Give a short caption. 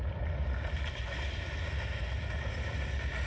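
Soundtrack of a building projection-mapping show played loud over large outdoor loudspeakers.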